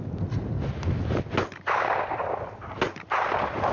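Two shotgun shots about a second and a half apart, fired at a pair of clay targets.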